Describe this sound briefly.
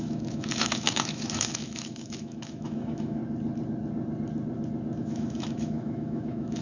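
Cellophane shrink-wrap being torn and peeled off a DVD case, crinkling on and off.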